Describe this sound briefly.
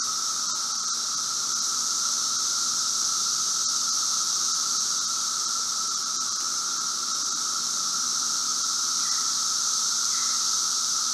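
Chorus of Brood V seventeen-year periodical cicadas, Magicicada septendecim among them: a steady, even drone of many insects calling at once.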